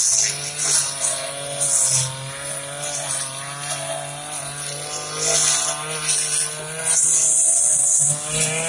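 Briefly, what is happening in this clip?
Tamamoto backpack two-stroke brush cutter running under load as it mows through tall grass, its engine note wavering up and down. Bursts of high hissing come through.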